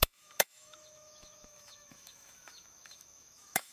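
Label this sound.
chopping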